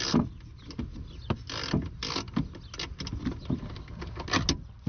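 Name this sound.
hand tool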